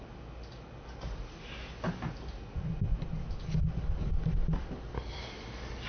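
Handling noise close to the microphone: a few light clicks, then a run of dull thumps and knocks between about two and a half and four and a half seconds in, with brief rustling near the end.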